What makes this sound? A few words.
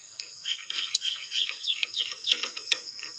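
birds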